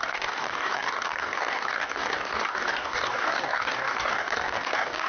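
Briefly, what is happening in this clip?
Large crowd applauding, many hands clapping in a dense, steady mass that holds at an even level.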